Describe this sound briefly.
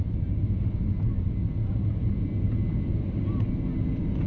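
Cabin noise of a Boeing 737-800 on its takeoff roll at takeoff thrust: a steady low rumble from its CFM56 engines and from the run down the runway.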